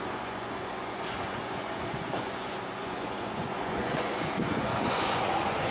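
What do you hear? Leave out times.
Audi A3 1.2 TFSI engine idling, a low steady hum.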